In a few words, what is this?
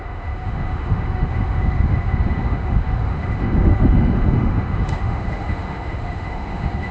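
train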